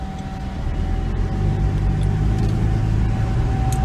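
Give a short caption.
Car cabin noise in slow traffic.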